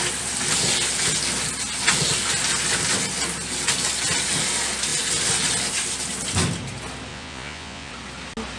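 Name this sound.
water tap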